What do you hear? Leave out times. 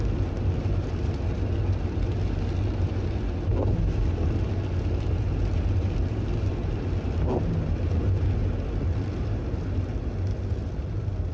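A car driving on wet streets, heard from inside the cabin: a steady low road and engine rumble with tyre noise.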